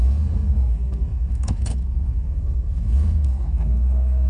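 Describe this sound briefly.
1971 Chevrolet Chevelle's 454 big-block V8 running with a steady low rumble.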